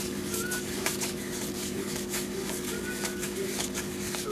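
Baseball trading cards sliding and flicking against each other as a stack is thumbed through one card at a time: faint, irregular soft ticks over a steady low hum.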